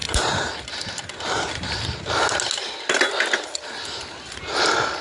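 Bicycle in motion heard through a phone mounted on the bike: faint rattling and scattered sharp clicks, one loud click under half a second in and a quick cluster around the middle, with a few soft rushes of air.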